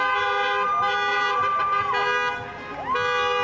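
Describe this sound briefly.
Car horns honking in long held blasts from slowly passing cars.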